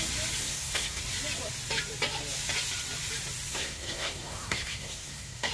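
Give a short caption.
Egg, diced pork and greens frying in a hot wok, sizzling steadily, while a metal spatula scrapes and clacks against the wok as the food is stirred.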